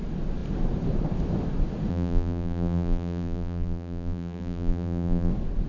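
Rolling thunder from a supercell thunderstorm, a long low rumble that swells about a second in and again near the end, with wind buffeting the microphone underneath.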